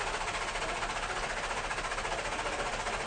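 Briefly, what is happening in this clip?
Belt-driven chaff cutter running at speed, its flywheel blades chopping green fodder in a steady, rapid rattling clatter.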